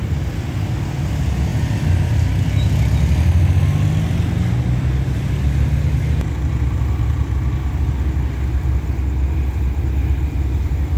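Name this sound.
diesel locomotive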